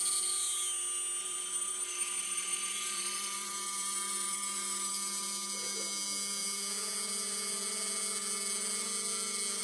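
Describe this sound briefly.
CNC router milling an aluminum plate with a small end mill: a steady spindle whine over the cutting.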